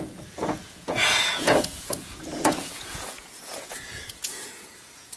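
Irregular scraping, rubbing and knocking of tools and parts being worked under a truck's front suspension, in short uneven bursts with a longer scrape about a second in.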